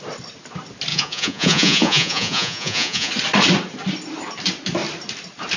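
Excited Siberian huskies making short vocal noises amid scuffling and knocks, with one loud sudden sound about three and a half seconds in.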